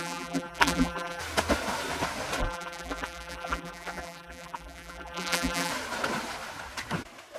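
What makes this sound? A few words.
water splashing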